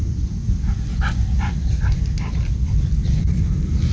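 A golden retriever panting: a run of quick, short breaths starting about a second in, over a low steady rumble.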